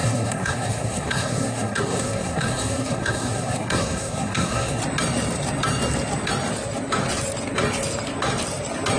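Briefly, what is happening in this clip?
Automatic volumetric-cup sachet packing machine for nuts starting up and running.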